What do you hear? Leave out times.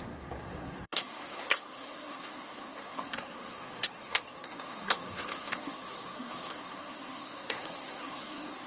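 Irregular clicks and taps of a hand tool against the plastic fasteners of a radiator fan shroud as they are worked out one by one.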